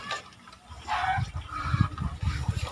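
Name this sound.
chicken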